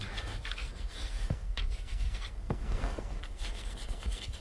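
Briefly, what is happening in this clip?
A stiff brush scrubbing sandstone climbing holds, in short scratchy strokes, over a steady low rumble.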